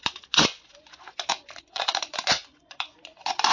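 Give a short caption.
Clear packing tape being pulled off its roll in repeated short, rasping strips as it is wound around a bundle of lithium-ion cells.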